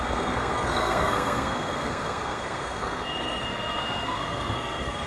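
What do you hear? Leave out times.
Busy city street traffic heard from high above: a steady wash of engines and tyres.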